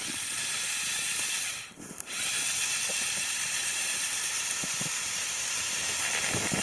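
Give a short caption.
Four Lego Power Functions XL motors and their gearing whirring steadily as the tracked Lego Technic vehicle drives on snow, cutting out and starting again several times.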